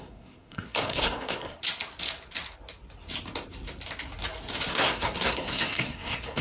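Metal wire birdcage rattling: a run of quick, irregular clicks and clatters from its bars as it is handled, busiest about five seconds in.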